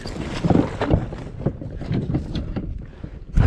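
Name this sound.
splashing water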